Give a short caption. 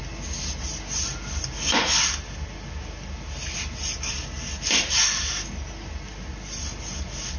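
Chef's knife slicing a tomato on a wooden cutting board.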